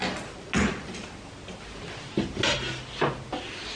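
A handful of sharp clicks and knocks from hand tools being handled while measuring and marking: a tape measure and a metal ruler knocking against an MDF board. The loudest knock comes about two and a half seconds in.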